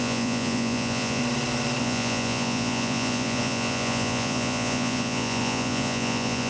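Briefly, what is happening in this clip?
Motorcycle engine running steadily.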